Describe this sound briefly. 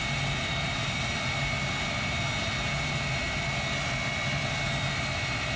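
Jet engine of a jet-powered Chevy drag truck running steadily with a high turbine whine.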